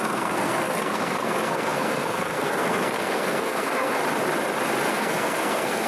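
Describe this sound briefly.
Loud, steady engine drone.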